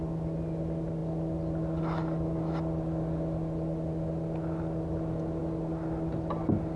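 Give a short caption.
A steady motor hum at a constant pitch, with a few faint clicks and knocks of handling.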